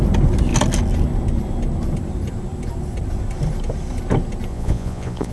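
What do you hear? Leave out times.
Car driving with steady road and engine rumble.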